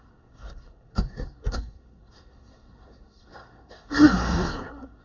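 Crashed FPV quadcopter on a hard floor: a few light knocks, then a loud burst of motor and propeller noise about four seconds in that lasts about a second and dies away.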